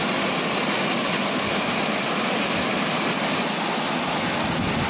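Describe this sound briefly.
Steady rush of a small waterfall cascading down a rocky beck.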